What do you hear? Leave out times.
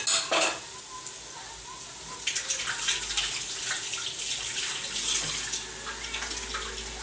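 Oil sizzling and crackling around potato maakouda patties shallow-frying in a frying pan.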